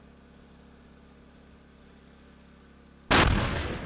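A faint steady hum, then about three seconds in a giant tractor tyre over-inflated with a high-pressure scuba compressor bursts inside a closed van. It is a single, very loud blast that tears the van's side open and fades over about a second.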